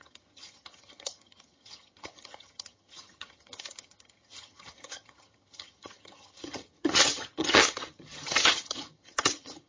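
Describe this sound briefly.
Thick slime being stretched and worked by hand, crackling and tearing in quick irregular bursts.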